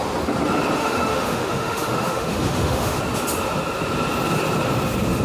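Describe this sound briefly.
Electric S-Bahn multiple unit running past on the track below: a steady rumble of wheels on rails with a high whine held at a constant pitch.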